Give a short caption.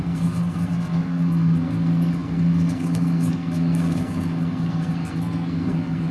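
A steady low hum, like a fan or appliance running, with faint scraping clicks of a popsicle stick stirring epoxy resin in a plastic cup.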